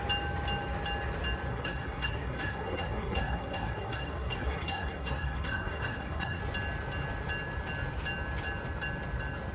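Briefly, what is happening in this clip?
Alco RS1 switcher's turbocharged six-cylinder diesel engine running as the locomotive pulls a string of freight cars past.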